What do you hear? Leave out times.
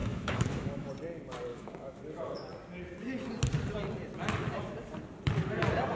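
Basketball dribbling and bouncing on a hardwood gym floor during a pickup game, a run of short, sharp thuds, mixed with the indistinct voices of players in a large gym.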